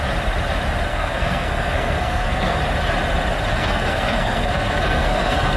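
An approaching train, not yet in sight, heard as a steady low engine rumble that grows slightly louder near the end.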